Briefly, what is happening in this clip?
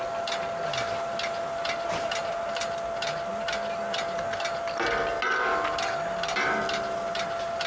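Regular mechanical ticking, evenly spaced, over a constant steady hum.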